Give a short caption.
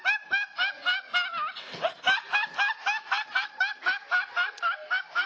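A teenage boy laughing uncontrollably.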